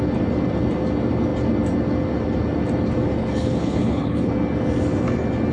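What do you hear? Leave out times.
EcoFlow River portable power station's cooling fan running steadily under a load of about 537 W from a brewing drip coffee maker, a constant whirring hum.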